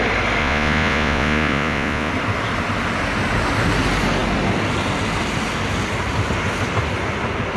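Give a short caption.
High Speed Train (Class 43 power cars with Mk3 coaches) passing close by at speed.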